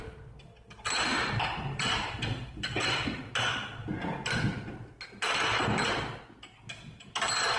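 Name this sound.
battle rope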